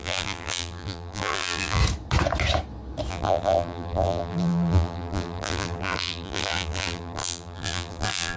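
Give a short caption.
Sea snails in their shells, glazed in sauce, being tipped out of a glass jar onto a plate: irregular clicks and clatter of hard shells against glass and against each other, in quick clusters, with a few duller knocks.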